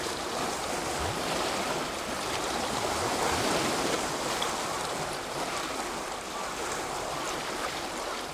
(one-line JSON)
{"title": "Chomeijicho, Omihachiman, Shiga Prefecture, Japan - Biwako Waves", "date": "2015-10-12 13:30:00", "description": "Waves crashing against a rocky shoreline at Lake Biwa north of Chomeiji.", "latitude": "35.16", "longitude": "136.06", "altitude": "81", "timezone": "Asia/Tokyo"}